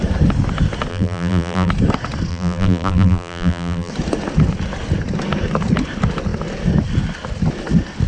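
Mountain bike riding down a dirt forest trail: tyres rumbling over the ground, with frequent irregular rattles and knocks from the bike over bumps.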